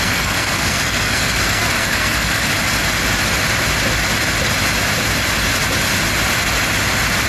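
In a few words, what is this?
grain conveyor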